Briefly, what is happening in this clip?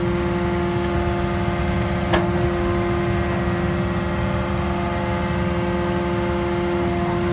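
Engine and hydraulic power unit of a static pile-pressing rig running steadily, a constant hum with a held whine.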